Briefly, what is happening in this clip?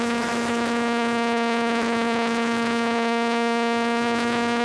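ParkZone T-28 RC plane's brushless electric motor and propeller running in flight, heard from on board: a steady buzzing whine.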